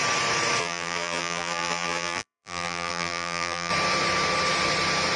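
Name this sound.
fire pump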